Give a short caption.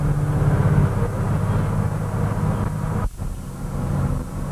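School bus engine and road noise droning inside the moving bus's cabin, with passengers' voices talking over it.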